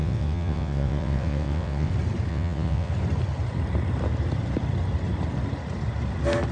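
Steady low engine rumble as an antique Silver King tractor, pulling a cultivator, drives slowly past close by. A brief horn toot sounds about six seconds in.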